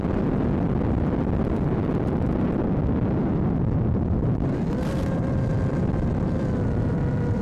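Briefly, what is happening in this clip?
Steady rush of airflow over the onboard microphone of an Easystar RC plane in flight.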